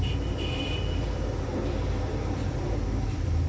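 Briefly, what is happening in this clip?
Steady low mechanical drone of a crane's machinery while it carries a suspended load of about three tons.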